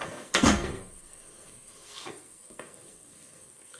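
A single clunk about half a second in as something beside the speaker is shut, followed by a couple of faint small knocks as he moves.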